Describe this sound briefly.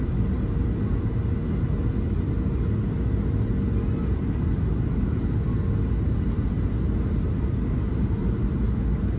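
Steady cabin noise inside a Boeing 737-700 descending on approach: the low rumble of its CFM56 turbofan engines and rushing airflow, with a faint steady hum.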